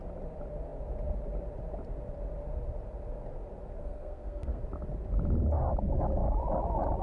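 Underwater noise heard through a submerged camera's waterproof housing on a magnet-fishing rope: a muffled low rumble, turning louder and churning about five and a half seconds in as the camera is hauled up toward the surface.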